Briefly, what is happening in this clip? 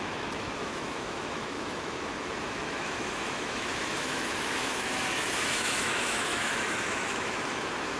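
Train running along the line with a steady rumble and rolling noise.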